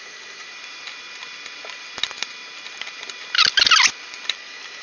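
Small hardware being fitted by hand: a few light clicks about two seconds in, then a short burst of high squeaking and scraping about three and a half seconds in as a thin metal pin is pushed into a plastic handle piece of the glass draft-shield door.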